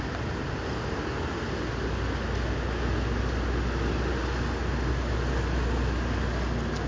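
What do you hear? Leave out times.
Outdoor background ambience.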